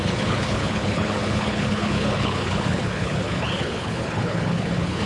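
JCB telehandler's diesel engine running steadily with a low hum, with street traffic noise behind it.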